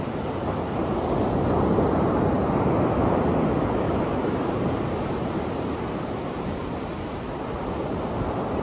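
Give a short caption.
Surf breaking on a sandy beach.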